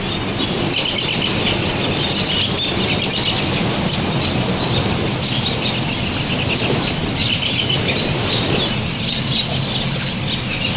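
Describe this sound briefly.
Small birds chirping in quick, repeated twitters throughout, over faint steady outdoor background noise.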